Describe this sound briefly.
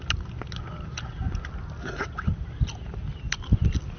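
Close-up eating sounds of a person biting, tearing and chewing a cooked piglet by hand, with wet mouth smacks and finger sucking: irregular sharp clicks and smacks throughout.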